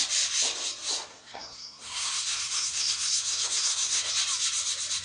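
Sandpaper rubbed by hand back and forth along a wooden board, a quick, even run of hissing strokes with a short pause about a second in. This is the final hand sanding of a board to smoothness.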